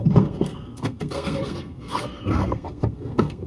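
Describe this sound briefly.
Hands rubbing and scraping against a wooden case and its foam lining, with scattered light knocks and clicks as the gear inside is handled.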